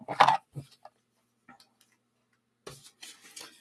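A few light taps and clicks from paper and craft supplies being handled on a work table, bunched in the first second and again about three seconds in, with a quiet stretch between.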